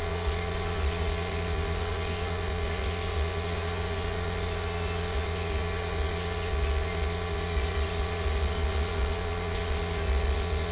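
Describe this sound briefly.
Steady electrical mains hum, low and strong, with a buzz of many fixed tones stacked above it and a faint static hiss. It does not change.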